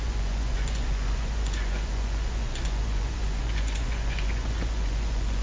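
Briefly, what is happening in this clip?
Sparse, irregular computer mouse clicks, about a dozen, over a steady low electrical hum.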